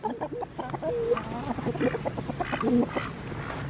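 A flock of hens clucking, many short overlapping calls as they peck at scattered feed.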